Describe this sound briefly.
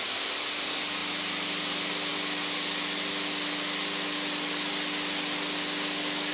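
Magnetic pin deburring machine running: a loud, steady hiss of water and fine pin media churning in the bucket over an electric hum.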